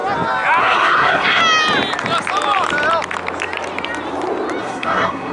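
Children shouting and calling out while playing football, loudest about half a second in. Around the middle comes a quick string of short, sharp clicks.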